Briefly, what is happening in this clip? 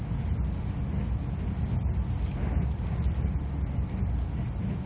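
Steady low rumble of an ITX-Saemaeul electric multiple-unit train running at speed, heard from inside the passenger cabin.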